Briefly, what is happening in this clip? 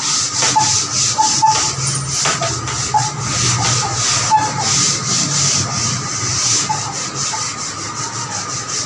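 Cloth duster wiping chalk writing off a blackboard: a run of repeated hissy rubbing strokes.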